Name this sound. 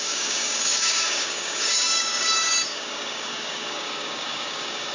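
band saw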